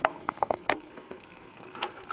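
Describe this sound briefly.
Irregular light clicks and taps from hamsters moving about a cage of wood shavings with a water bottle's metal sipper tube.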